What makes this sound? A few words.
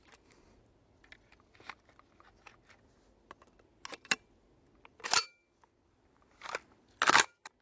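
shotgun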